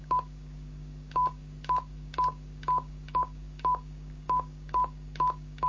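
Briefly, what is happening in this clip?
Jopix GS-60 CB radio giving a short key beep for each press of the microphone's up/down channel buttons.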